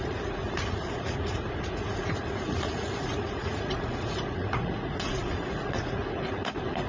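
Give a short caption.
A metal spoon clicking and scraping against a plastic bowl and the plastic-lined food wrap, in scattered sharp taps over a steady low room hum.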